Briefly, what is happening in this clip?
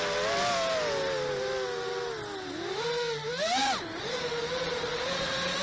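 Motors and propellers of a 5-inch quadcopter whining in flight: a cluster of close tones that shift in pitch with the throttle.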